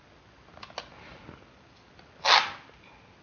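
Masking tape being handled on a wall: a few faint taps and clicks, then one short rasp about two-thirds of the way in as a length of tape is pulled off the roll.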